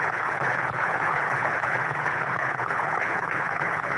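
Large audience applauding, a steady round of clapping that fills the hall.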